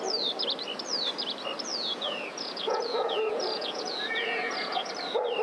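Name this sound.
birds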